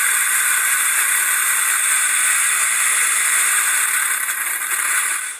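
Steady freefall wind noise on a skydiving camera's microphone, heard as playback from a screen. It drops away abruptly about five and a half seconds in as the parachute opens, followed by two short rustles.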